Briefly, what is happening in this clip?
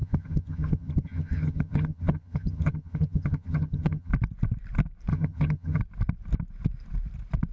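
Running footsteps thudding on dry leaf litter and pine needles, a quick even run of footfalls with the carried gear jostling.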